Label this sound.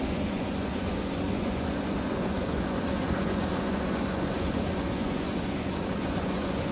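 construction machinery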